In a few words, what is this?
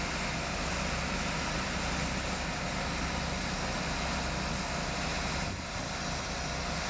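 work train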